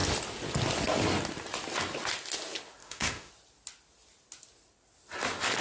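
Rustling and scattered light clicks from things being handled at close range. The noise drops to near silence for a couple of seconds about three and a half seconds in, then picks up again.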